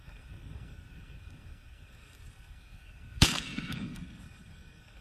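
A single shotgun shot about three and a half seconds in, sharp and loud, its report echoing and fading over about a second.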